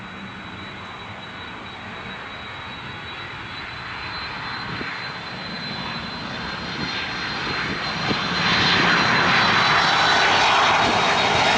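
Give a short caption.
Jet engines of a Boeing 767 airliner on landing approach.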